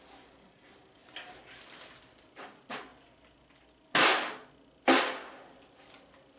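PDP snare drum with Remo heads struck twice by hand, about a second apart, each hit sharp with a short ring, after a few lighter taps and handling knocks.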